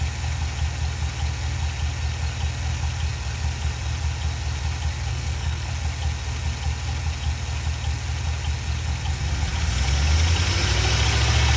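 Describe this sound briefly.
A 2007 Chevy Silverado's 4.8 L Vortec V8 idling, heard close up in the open engine bay.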